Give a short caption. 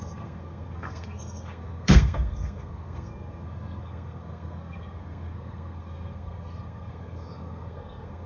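Steady low hum of a running air-conditioner outdoor unit.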